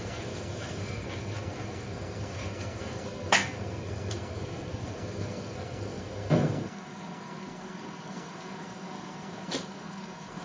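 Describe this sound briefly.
Garlic and chili paste frying in hot oil in a large wok, a steady sizzle over the background rush of the kitchen, with a few sharp clinks of a metal spatula against the wok in the first part.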